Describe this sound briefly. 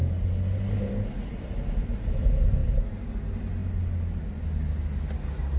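Porsche 911 (992) flat-six engine and sports exhaust running at low revs while driving slowly, heard from inside the cabin through a smartphone's built-in microphone.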